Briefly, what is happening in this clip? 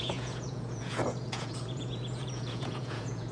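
Pages of a large, heavy art book being turned by hand one at a time.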